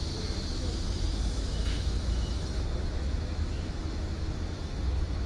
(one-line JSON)
{"title": "港口路, Toucheng Township - next to the parking lot", "date": "2014-07-07 12:02:00", "description": "next to the parking lot, Cicadas sound, Birdsong, Very hot weather, Traffic Sound", "latitude": "24.88", "longitude": "121.84", "altitude": "5", "timezone": "Asia/Taipei"}